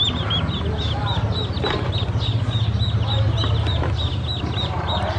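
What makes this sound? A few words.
duckling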